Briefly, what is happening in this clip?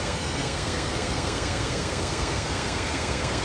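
Waterfall in Ausable Chasm plunging into a rock gorge: a steady, even rush of falling water.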